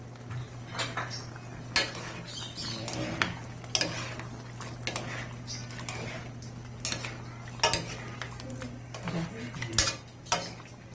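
Metal ladle stirring a chunky stew in a metal wok, knocking and scraping against the pan in irregular clinks about once or twice a second. A steady low hum runs underneath.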